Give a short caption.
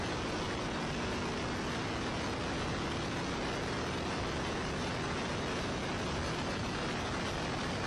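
Open-wheel Indy car running at speed on an oval, heard from an onboard camera: a loud, steady rush of wind buffeting the microphone over the engine's held, nearly even note.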